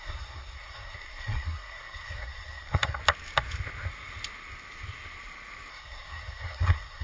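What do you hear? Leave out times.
Wind and handling rumble on a head-mounted microphone, with scattered clicks and knocks from climbing gear and hands on the trunk as a climber on spikes works up a poplar.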